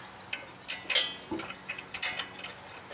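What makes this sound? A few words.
hand tools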